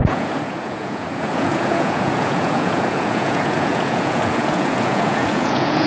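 Muddy floodwater rushing and churning over a road in standing waves: a steady, dense noise of fast-flowing water. A short knock sounds just after the start, and the water grows a little louder about one and a half seconds in.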